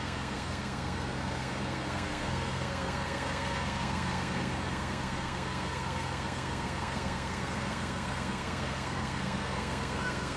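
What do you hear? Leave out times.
A John Deere 450C LC excavator's diesel engine running steadily, with a constant low hum.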